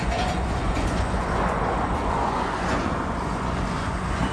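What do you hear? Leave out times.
Freight train of tank cars and covered hopper cars rolling past at low speed, steel wheels clicking over the rail joints under a steady rumble.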